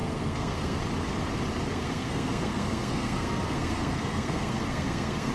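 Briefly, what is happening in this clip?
Boeing B-29 Superfortress's four Wright R-3350 radial engines running steadily at low power, a loud, even, deep drone.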